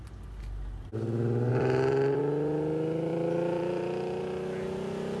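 Modified Nissan VQ V6 engine rumbling low, then from about a second in pulling under throttle. Its pitch rises slowly and steadily as the car gathers speed.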